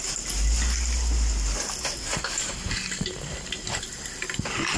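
Popping candy packet being handled and opened: faint crinkling with scattered small clicks and crackles, over low handling rumble in the first half.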